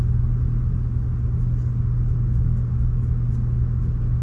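Steady low hum and rumble of background room noise, with a few faint light ticks.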